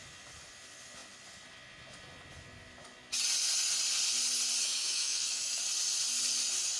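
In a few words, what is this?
steam locomotive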